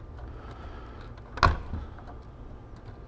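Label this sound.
wire tie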